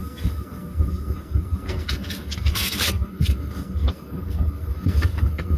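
Cooking handling noises at a frying pan on a propane camp stove: bread and a butter wrapper handled, with small clicks and a short crinkling rustle about two and a half seconds in, over a low steady rumble.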